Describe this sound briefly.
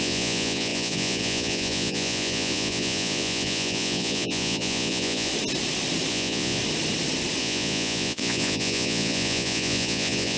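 Waterfall pouring down inside a cave dome: a steady rush of falling water and spray.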